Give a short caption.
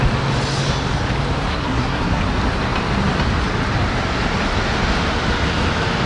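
City street traffic: a steady rumble of cars running past on the road.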